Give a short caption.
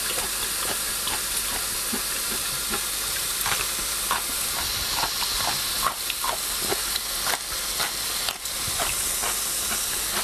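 Pork belly sizzling on a stovetop grill pan: a steady frying hiss.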